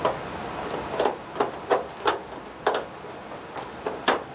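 Hand screwdriver driving a screw into a baseboard heater's sheet-metal thermostat junction box cover, giving about seven sharp clicks at uneven intervals, the loudest near the end.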